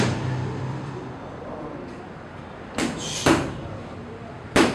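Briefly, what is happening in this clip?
Boxing gloves smacking into focus mitts in sharp hits.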